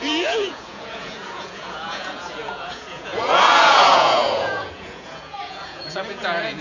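Indistinct chatter of several voices in a crowded restaurant, with one louder, drawn-out voice about three and a half seconds in that lasts about a second.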